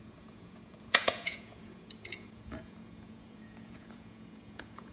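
A quick cluster of loud clinks and knocks against a glass mixing bowl about a second in, then a silicone spatula folding batter in the bowl, with a few light taps, over a faint steady hum.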